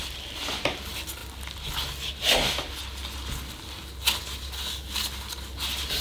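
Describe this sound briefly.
Gloved hands squeezing and kneading crumbly butter shortbread dough in a wooden bowl and pressing it into a ball: thin plastic gloves crinkle and the dough crumbs rustle and rub, with irregular soft taps and pats.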